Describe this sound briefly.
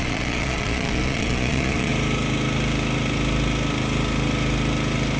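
Portable petrol generator running steadily as it powers an airless paint sprayer, with the hiss of the spray gun as paint goes onto a concrete pillar.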